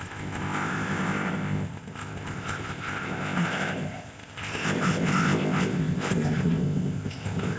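Light box truck's engine running at low speed as it drives over rough grassy ground, dipping briefly and then louder from about four and a half seconds in.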